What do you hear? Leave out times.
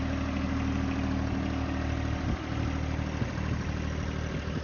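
John Deere 1025R compact tractor's three-cylinder diesel engine idling steadily.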